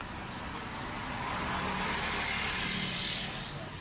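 Steady background rumble of road traffic, swelling a little in the middle.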